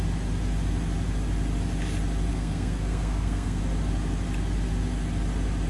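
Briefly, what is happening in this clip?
A ship's engine running steadily with a low rumble, heard from on deck.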